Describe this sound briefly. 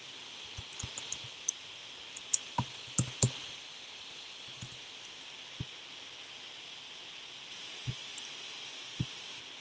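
Irregular computer keystrokes and mouse clicks, short and scattered, over a steady faint hiss.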